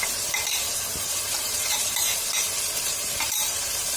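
Onions, tomatoes and green chillies sizzling in oil and ghee in a metal pot as a freshly added ground spice and ginger-garlic paste fries to cook off its raw smell. A steel spatula clicks and scrapes against the pot several times, loudest near the end.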